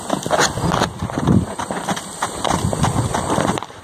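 Hooves of colts trotting on a dirt paddock: irregular soft footfalls, with two sharp clicks, about a second in and near the end.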